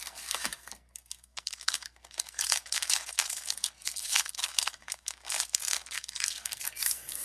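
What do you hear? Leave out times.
Foil trading-card pack wrapper crinkling and tearing as it is opened, a dense irregular run of crackles.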